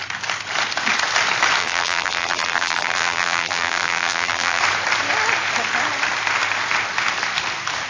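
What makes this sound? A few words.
applause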